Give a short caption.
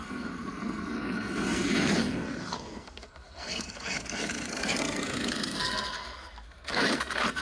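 Remote-controlled car driving off-road.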